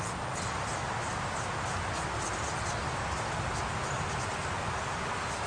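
Steady outdoor background rumble, with faint, quick, very high-pitched ticks coming in clusters, thickest near the end.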